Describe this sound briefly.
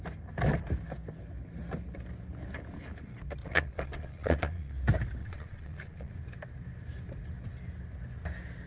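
Low steady rumble of a car heard from inside the cabin, with scattered clicks and a few loud knocks and thumps.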